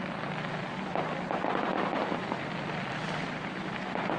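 Aerial fireworks bursting: a quick string of sharp cracks starting about a second in and lasting about a second and a half, then two more cracks near the end.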